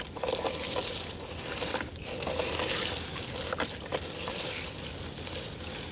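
Steady hum and rumble of a small boat on the river, with water and wind noise and three sharp knocks spaced about two seconds apart.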